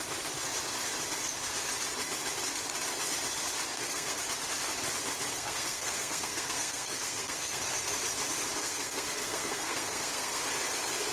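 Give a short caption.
CSX diesel locomotive horn blowing at a grade crossing.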